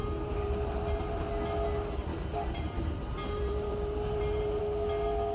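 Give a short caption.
Ohio steam locomotive crane working.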